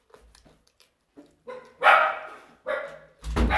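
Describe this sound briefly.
A pet dog barking.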